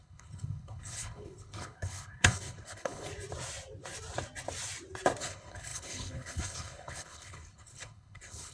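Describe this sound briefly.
Hands rubbing and squeezing flour into ghee in a plastic bowl for dough: faint, irregular swishing rubs.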